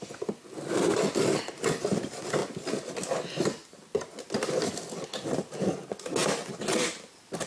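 Knife cutting through a cardboard box, with irregular scraping and tearing strokes and small clicks, and two sharper, louder rips near the end.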